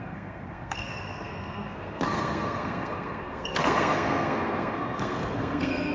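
Badminton rackets striking a shuttlecock in a rally: about four sharp hits, each with a short ringing ping, echoing in the hall. The loudest hit comes near the middle.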